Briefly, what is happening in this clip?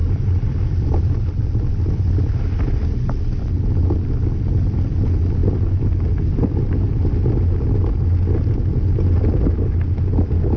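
Wind buffeting the microphone of a camera riding along a gravel dirt track, a steady heavy rumble, with small rattles and knocks from the rough ground.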